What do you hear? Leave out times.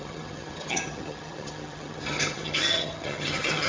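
Ice cubes being taken from a metal ice bucket and dropped into a glass: several separate clinks and knocks spread through the moment, a couple leaving a short ring.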